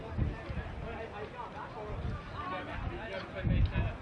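Indistinct voices of people chatting, with a few short low rumbles on the microphone.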